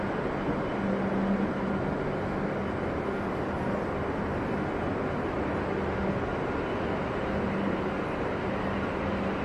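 Steady ambient hum and rushing noise of an underground shinkansen station platform, with a faint low hum that comes and goes.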